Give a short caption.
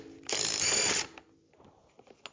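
A power tool spins a socket on a long extension, running in a bolt that draws a drive sprocket onto a hydraulic motor shaft.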